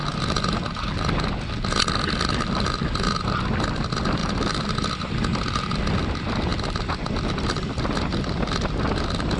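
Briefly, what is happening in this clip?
Wind buffeting the microphone with a steady low rumble.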